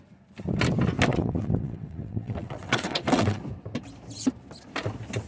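Full-size alloy spare wheel being lifted out of its trunk well: an irregular run of knocks, thumps and scraping as the tyre rubs and bumps against the surrounding trim, starting about half a second in.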